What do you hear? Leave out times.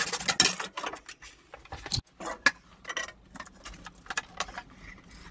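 Hand wood saw cutting through plastic pipe.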